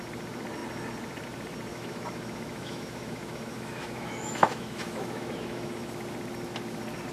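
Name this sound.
bird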